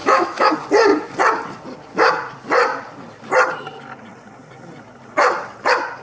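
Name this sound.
dog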